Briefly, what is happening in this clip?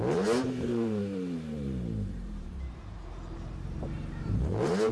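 2002 BMW M3's 3.2-litre inline six heard at the exhaust, revved in about seven quick throttle blips, each a sharp rise in pitch falling back to idle.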